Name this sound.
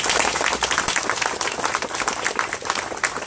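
applause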